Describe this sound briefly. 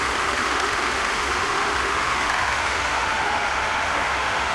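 ZIL-5301 'Bychok' tow truck's diesel engine running.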